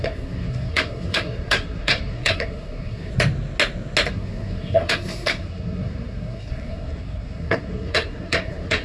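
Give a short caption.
Hammer striking metal on a small block anvil.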